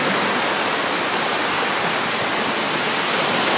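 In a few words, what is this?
ocean waves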